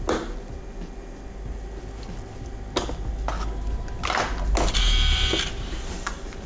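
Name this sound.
stepper motor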